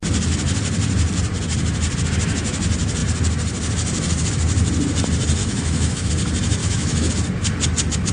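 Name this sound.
sieve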